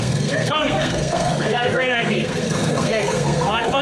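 Amplified stage speech over a steady low hum, with one short knock a little under a second in.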